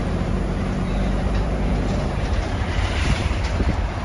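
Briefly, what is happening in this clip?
Volvo B240R city bus's diesel engine running as the bus drives along, heard from inside the passenger cabin.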